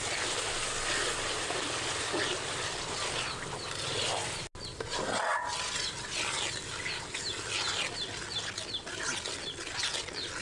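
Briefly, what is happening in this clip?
Milky palm-fruit dessert mixture crackling and bubbling in a metal wok as a ladle stirs it.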